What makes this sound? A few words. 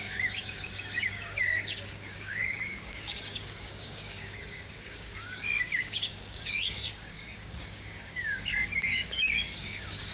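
songbirds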